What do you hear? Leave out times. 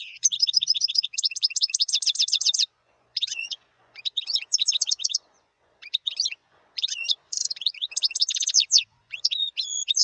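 European goldfinch singing.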